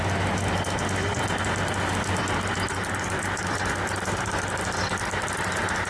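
A diesel train's engine running steadily out of view, a low, even hum that eases slightly in level, with crackling noise over it.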